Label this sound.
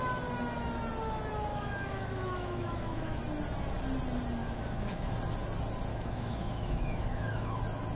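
turntable motor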